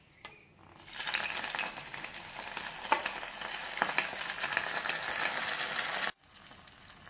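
Hot coconut-oil tempering of mustard seeds, dried red chillies and curry leaves poured from an iron kadai into a curd-and-coconut pineapple pachadi, sizzling and crackling as it hits the curry. The sizzle starts about a second in and cuts off suddenly near the end.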